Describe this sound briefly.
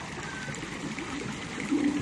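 Water trickling and splashing steadily as a water wheel and small cascade keep a pond circulating.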